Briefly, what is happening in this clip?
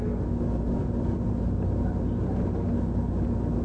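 JR Shikoku 7000 series electric train with Hitachi GTO-VVVF drive, heard from inside the car running at a steady speed: a loud, continuous rumble of wheels on rail with a steady low hum.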